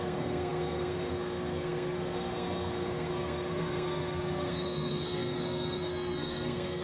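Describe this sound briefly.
Electric motor running at a steady pitch, a constant hum with a few shifts in its higher tones.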